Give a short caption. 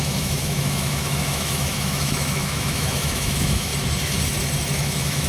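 Claas Crop Tiger combine harvester's diesel engine running steadily as it harvests soybeans: a continuous low hum.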